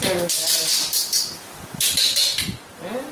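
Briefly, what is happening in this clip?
Crinkly rustling of a plastic bag being pulled about by a young macaque, in two quick bursts of crackling.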